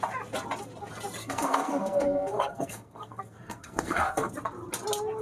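Chickens clucking in a poultry loft, with a couple of longer drawn-out calls and some scattered clicks.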